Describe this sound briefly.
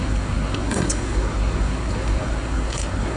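A few sharp, small metallic clicks and taps from handling an opened iPhone 7 Plus and small metal repair tools.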